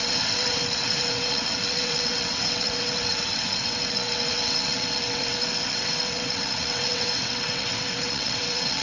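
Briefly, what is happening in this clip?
Dassault Falcon 900EX's three Honeywell TFE731 turbofans running steadily at low power, a constant jet whine with a few steady tones, as the jet holds on the runway before its takeoff roll.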